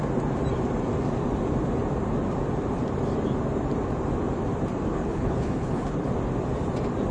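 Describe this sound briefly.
Steady jet airliner cabin noise in cruise flight: the engines and the air rushing past the fuselage make an even drone with a low steady hum.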